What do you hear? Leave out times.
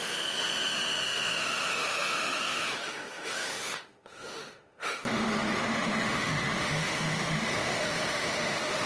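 Ryobi 18V cordless drill drilling into a teak block.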